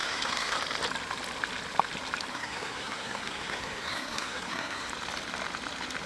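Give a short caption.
Whole fish deep-frying in a wok of hot oil: a steady sizzle with many sharp, irregular crackling pops.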